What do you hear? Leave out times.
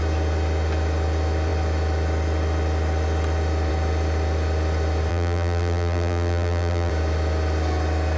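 John Deere 1025R compact tractor's three-cylinder diesel engine running at a steady speed, a constant low drone with no revving.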